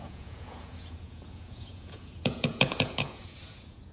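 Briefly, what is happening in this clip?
A drinking glass scooping granulated sugar from a bowl and tipping it into a large glass jar of pomegranate seeds.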